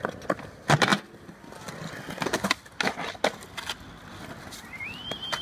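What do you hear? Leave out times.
Skateboard on concrete ledges and pavement: wheels rolling and the board clacking.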